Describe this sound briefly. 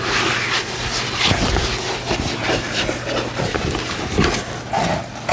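Soft rustling and flapping as a rolled cloth desk mat is unrolled and held up.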